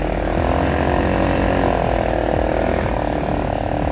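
ATV engine running steadily as it is driven over a muddy trail, its pitch wavering slightly about halfway through; the engine sound drops away abruptly at the very end.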